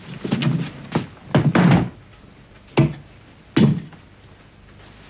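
A run of hard thuds and knocks: a door shutting, with the loudest thumps a little under two seconds in, then two more single sharp strikes less than a second apart.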